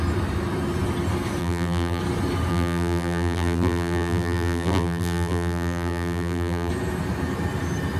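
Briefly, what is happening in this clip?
Wirtgen W 120 CFi compact cold milling machine at work: its diesel engine running under load while the milling drum grinds up asphalt pavement, a steady heavy rumble and grinding.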